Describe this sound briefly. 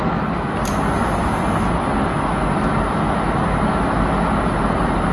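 Steady background hum and hiss.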